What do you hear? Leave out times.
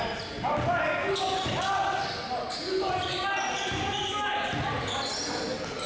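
Basketball bouncing on a hardwood gym court during play, with players' voices calling out and echoing in the large hall.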